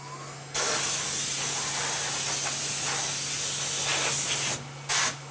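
Compressed air blasting from the CNC mill's air nozzle in a loud steady hiss for about four seconds, blowing aluminium chips off the fixture plate, then a short second blast, over a steady low hum from the machine.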